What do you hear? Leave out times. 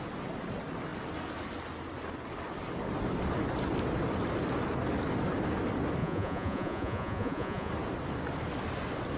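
Ocean surf.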